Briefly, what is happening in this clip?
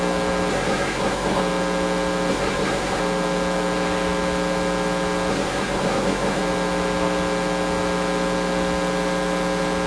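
Steady electrical mains hum, a buzz of several fixed tones that never changes, with nothing else heard.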